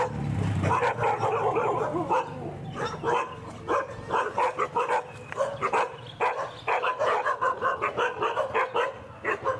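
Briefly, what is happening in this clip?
Many dogs barking and yipping at once, their barks overlapping without a break.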